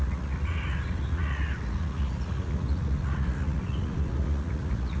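A crow cawing, three harsh calls in the first few seconds, over a steady low rumble.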